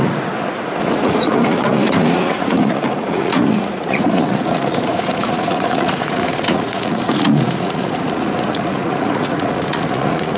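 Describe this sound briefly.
Busy street ambience, mostly passing traffic, with scattered sharp clicks and knocks.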